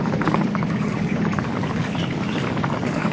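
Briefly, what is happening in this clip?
Muscovy ducks dabbling with their bills in a muddy puddle: a steady, dense wet crackle of many small clicks and slurps.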